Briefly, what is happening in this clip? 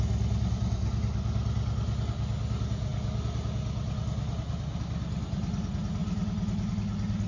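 Harley-Davidson Breakout's 1690 cc air-cooled V-twin idling steadily, with its uneven low pulsing beat.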